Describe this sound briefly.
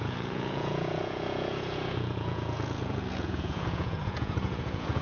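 Small pit bike engine running hard as the bike is ridden on a dirt track, revving up and dropping back over and over with the throttle.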